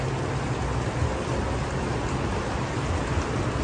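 Heavy rain falling steadily, drumming on a fabric umbrella held overhead and splashing on the wet street.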